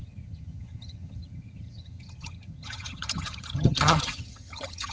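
A hooked fish thrashing at the surface beside a wooden boat on a hand line, splashing from about three seconds in, with one loud, sharp splash about four seconds in.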